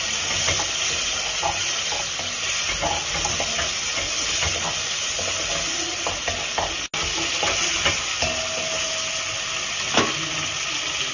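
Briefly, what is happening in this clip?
Chopped tomatoes and onions sizzling in oil in a metal pot, with a wooden spoon stirring and scraping against the pot.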